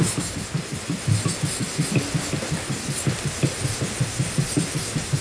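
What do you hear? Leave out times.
Gyuto kitchen knife blade being polished on an ultra-soft uchigumori natural sharpening stone.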